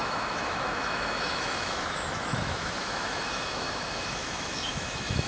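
Steady outdoor background rush with a couple of brief low thumps, about two and a half and five seconds in.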